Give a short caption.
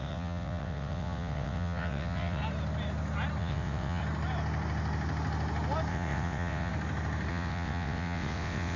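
1930s White Superpower truck tractor's engine idling steadily, freshly started for the first time in 30 years.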